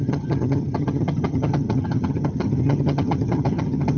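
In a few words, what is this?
motorcycle engine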